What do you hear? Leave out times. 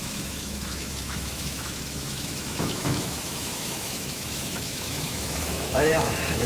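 Water running from the taps of stainless-steel surgical scrub sinks as surgeons wash, a steady hiss.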